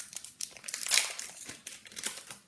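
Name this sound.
card pack wrapper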